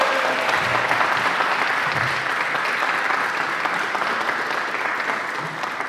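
Audience applauding steadily, the clapping thinning and dying away near the end.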